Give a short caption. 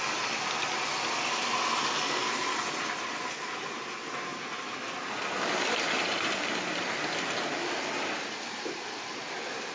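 OO-gauge model train running past on sectional track, its wheels rattling steadily over the rail.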